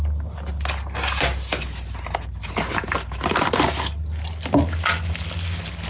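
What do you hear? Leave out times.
Packaging being handled and opened: a small cardboard box and the wrapper round a drone battery crinkling and tearing, with a few sharp clicks and taps scattered through it, over a steady low hum.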